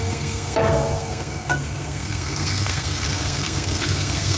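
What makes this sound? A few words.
stir-frying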